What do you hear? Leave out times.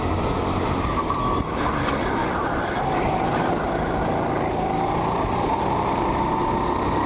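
Go-kart engine running at speed, heard from the driver's seat.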